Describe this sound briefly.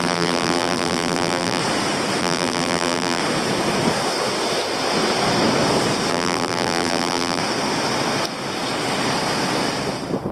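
Steady rushing roar of Yosemite Falls, a large waterfall, heard from across the valley.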